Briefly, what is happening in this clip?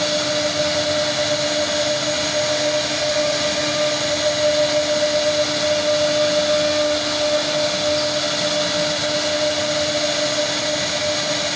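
CNC router spindle running with a steady whine while a fine engraving bit carves relief detail into a wooden panel.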